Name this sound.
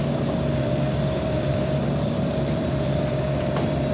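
excavator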